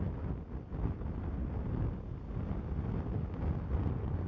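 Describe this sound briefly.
Strong wind buffeting the microphone: a low, gusty noise that rises and falls in loudness.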